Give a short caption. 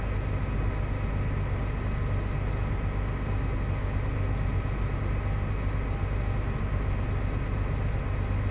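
A John Deere tractor's engine running, heard from inside the cab.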